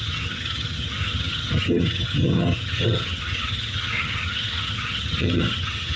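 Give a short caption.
A dense chorus of frogs croaking steadily.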